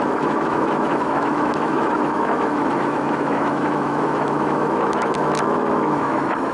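Off-road race truck's engine heard from inside the cab, running steadily at low revs of about 2,000 rpm, with a few short high clicks about five seconds in.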